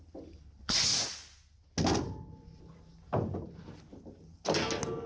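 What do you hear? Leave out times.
Steel parts clanking and knocking as they are set and fitted on a trailer.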